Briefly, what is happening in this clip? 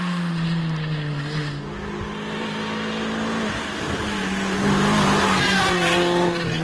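Renault Twingo R1 rally cars' 1.6-litre four-cylinder engines driven hard, the pitch rising and falling several times through gear changes and lifts off the throttle, one car after another. Tyre noise rides over the engines at times.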